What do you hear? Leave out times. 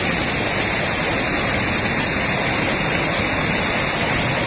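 Rocky stream rushing over stones and a small cascade: a steady, unbroken rush of water.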